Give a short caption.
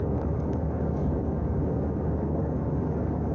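Airliner cabin noise in flight: a loud, steady rush of engine and air noise, mostly low in pitch, with an even hum beneath it.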